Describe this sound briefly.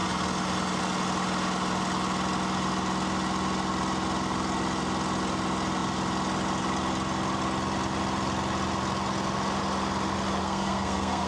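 P-51D Mustang's Packard Merlin V-12 engine running steadily in flight.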